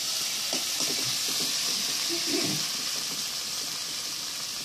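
Onions, tomatoes and dried fish sizzling as they fry in an aluminium wok (kadai), stirred with a metal spatula that clicks against the pan a couple of times in the first second.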